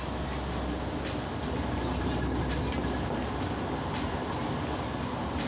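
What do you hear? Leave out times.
Light-rail train running, heard from inside the passenger car.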